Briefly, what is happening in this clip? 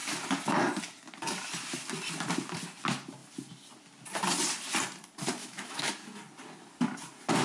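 Cardboard shipping carton and a rigid marble-paper gift box being handled: rustling and scraping, with several sharp knocks.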